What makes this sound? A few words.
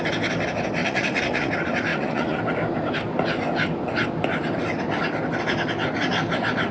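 stylus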